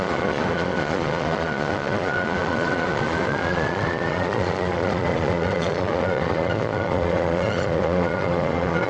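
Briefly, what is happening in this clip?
Boeing 747-400D's four turbofan engines on the takeoff roll.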